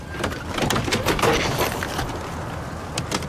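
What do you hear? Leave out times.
Old sedan's driver door being unlatched and pulled open by a hand reaching in through the smashed driver's window: clicks and clunks of the latch and door.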